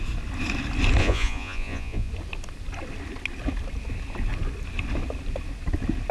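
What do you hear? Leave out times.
Jet ski engine idling, the motor of a 2019 Yamaha WaveRunner FX HO kept running to hold the ski on the spot, over a steady low rumble of wind and water, with a few louder irregular surges.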